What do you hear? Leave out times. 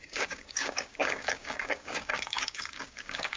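Close-miked chewing of raw yellowtail sashimi: a steady run of many small, irregular mouth clicks as the slices are bitten and chewed.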